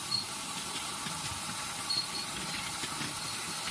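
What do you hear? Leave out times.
Ride-on miniature park train running along its narrow-gauge track: a steady rumble and clatter of small wheels on rail.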